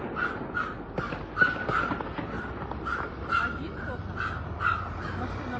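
Crows cawing in a continuous rapid series, about two to three harsh calls a second.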